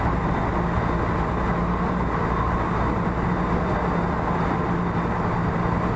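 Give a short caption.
Odakyu 1000 series electric train with a Mitsubishi GTO-VVVF inverter, heard from inside the car: under power, its traction whine rises slowly in pitch as the train gathers speed.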